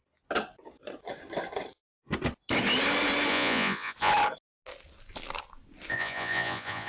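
Food-preparation sounds in short cuts one after another. The loudest is a steady whirring noise lasting about a second and a half in the middle.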